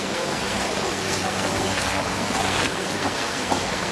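Beach ambience: small waves lapping at the shore, a steady wash with faint distant voices of bathers, over a faint low steady hum.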